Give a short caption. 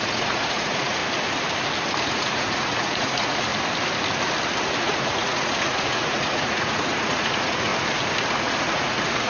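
Heavy rain falling steadily, a dense even hiss of a downpour on trees and ground, with water running off a roof edge. It is storm rain that the uploader thinks may come from a typhoon.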